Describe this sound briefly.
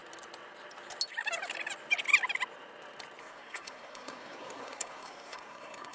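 Steel fixture pieces and tools clinking and rattling as they are handled and fitted on a bottle-jack ball-joint press frame. Irregular clinks.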